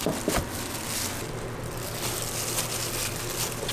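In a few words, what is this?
kitchen knife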